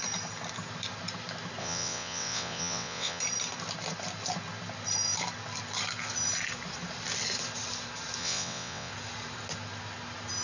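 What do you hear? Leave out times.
Serrated fillet knife cutting and scraping through a yellowtail snapper on a wooden cutting board in short, irregular strokes, over a steady low hum.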